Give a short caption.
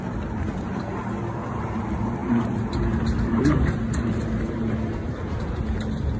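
Steady rushing outdoor noise of wind on the microphone and water around a swimming dog, with a faint low hum underneath and a few small splashes.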